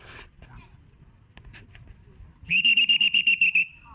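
A pea whistle blown in one loud, trilling blast lasting about a second, near the end.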